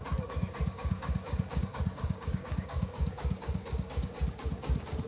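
Công nông farm truck's diesel engine running with a fast, even chugging beat.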